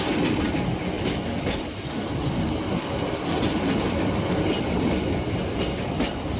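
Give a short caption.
Blue Line beach train rolling past on the old coastal railway, its wheels rumbling on the rails with repeated clicks, louder as it comes alongside.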